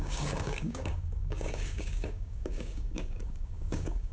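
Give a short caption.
Hard plastic clicks and rattles as an Apple 35W dual USB-C power adapter is handled and its plug pushed into an extension reel's socket, a few separate knocks over a low steady hum.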